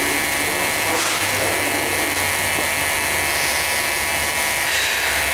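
Three soft, breath-like exhales, one about a second in and two close together near the end, the last the loudest, over a steady electrical hum. The investigators claim the breathing is not the cameraman's.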